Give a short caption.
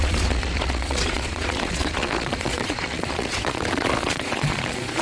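Rain falling, with many sharp drop taps close to the microphone.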